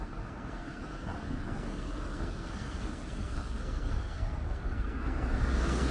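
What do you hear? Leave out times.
A vehicle passing by on the road.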